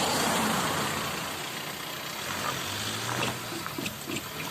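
A car passes close by, its tyre and engine noise fading over the first second or so. It then drives over the level crossing, giving a few short knocks as its wheels cross the rails, while a low engine hum sets in.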